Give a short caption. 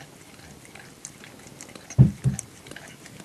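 A dog licking a frosted muffin treat in a metal bowl: quiet, scattered wet licking clicks.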